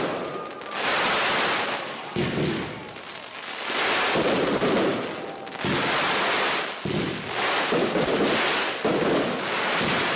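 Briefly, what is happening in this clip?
Fireworks display of F2-class fireworks.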